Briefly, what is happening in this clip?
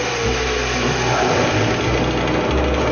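Benchtop band saw running and cutting through a wooden axe-handle blank: a steady machine whine under the rasp of the blade in the wood. In the first moment a belt sander is still heard, and a tone falls in pitch.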